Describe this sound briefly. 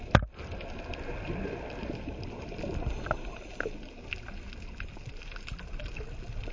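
Underwater sound from a camera in its waterproof housing: a steady, muffled rumble of water with gurgling and bubbling.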